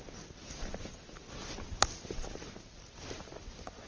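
Close rustling and crunching movement and handling noise, with a sharp click about halfway through and a couple of louder knocks just after.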